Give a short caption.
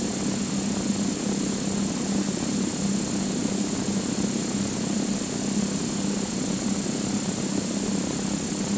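Cirrus SR22's six-cylinder Continental piston engine and propeller droning steadily inside the cabin, holding a constant power setting on final approach, with a steady hiss over it.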